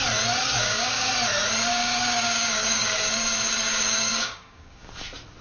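SnapFresh 20V cordless drill on speed 2 boring a 5/16-inch hole into a wooden beam with a twist bit: a steady motor whine that dips a little in pitch under load, stops about four seconds in, then spins up again near the end.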